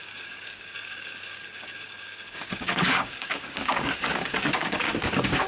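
Cats scrabbling and pouncing on a white sheet: a quick flurry of rustling and scratching with sharp clicks. It starts about two and a half seconds in and lasts about three seconds.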